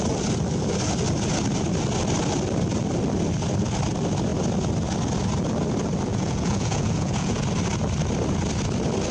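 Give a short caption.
Ocean surf breaking and washing up a sandy beach as a steady rush of water, with wind buffeting the microphone.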